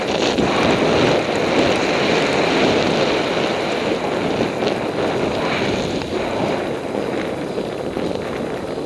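Steady rush of wind over a body-mounted camera's microphone while riding fast downhill, mixed with the hiss of snow sliding under the rider. It eases a little near the end.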